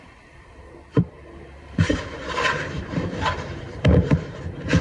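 Hands kneading a crumbly cookie dough on a countertop: rubbing and crumbling sounds as the dough is worked, with a dull thump a little over a second in and several more in the second half as it is pressed and knocked down onto the counter.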